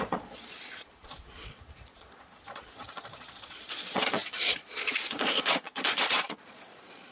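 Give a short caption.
Steel gears and parts of a Ransomes MG2 crawler gearbox being handled and fitted together by hand: scattered metal clinks, scrapes and rustling.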